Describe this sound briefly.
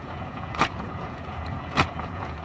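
Dishwasher running its wash cycle, heard from inside the tub.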